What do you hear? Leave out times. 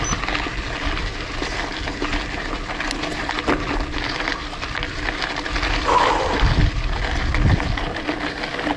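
Bicycle riding noise: tyres on the road and wind on the microphone, with scattered clicks and knocks and a faint steady hum.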